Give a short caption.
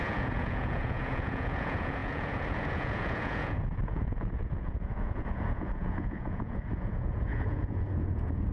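Bugatti Veyron 16.4 Grand Sport's quad-turbo W16 heard at the exhaust tip.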